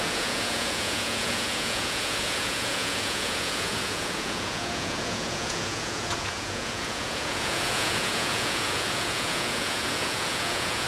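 Waterfall pouring over a stone-walled drop into a pool: a loud, steady rush of falling water.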